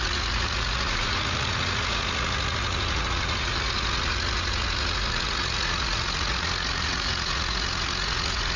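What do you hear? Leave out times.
Belarus 510 tractor's diesel engine running steadily under load while driving a wheat thresher, its low engine note beating in and out at times, under the thresher's steady rushing noise.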